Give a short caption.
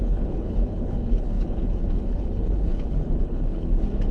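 Tatra 8x8 truck running on the road, heard from inside the cab.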